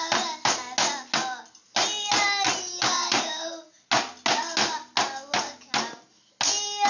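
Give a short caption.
A toddler beating a child's drum kit with drumsticks.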